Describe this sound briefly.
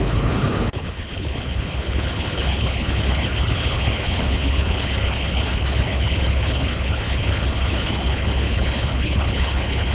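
Construction-site noise.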